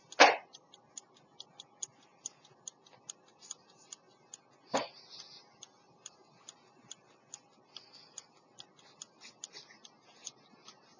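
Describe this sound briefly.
An 18th-century London silver fusee pocket watch with a verge escapement ticking steadily and quickly.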